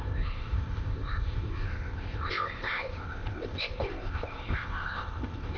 cologne, oberlaender wall, kita
soundmap nrw/ sound in public spaces - in & outdoor nearfield recordings